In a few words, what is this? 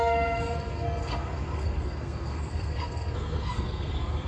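train horn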